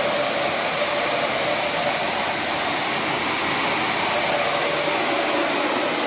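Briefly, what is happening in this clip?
Electric ducted fan of a 3D-printed RC Harrier model running at limited thrust (55%): a steady high whine over rushing air.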